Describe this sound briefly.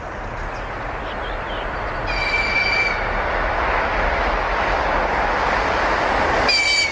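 An electric locomotive hauling a passenger train approaches and rolls past, its wheel and rail rumble building steadily.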